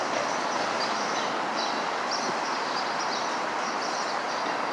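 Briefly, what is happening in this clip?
Steady rolling noise of a slow Union Pacific manifest freight train passing, with many short high chirps scattered over it.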